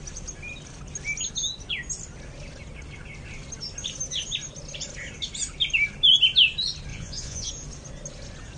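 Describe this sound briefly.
Eurasian blackbird nestlings begging in the nest.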